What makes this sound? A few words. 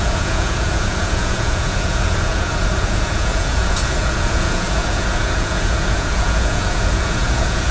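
paper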